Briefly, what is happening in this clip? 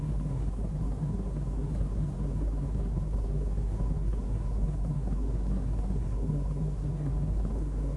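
Steady low electrical hum with a faint, steady high tone over hiss, unchanging throughout; the noise floor of a silent film's transfer.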